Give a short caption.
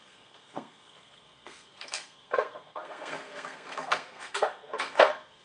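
Bernina Record 930 domestic sewing machine stitching fabric in three short runs.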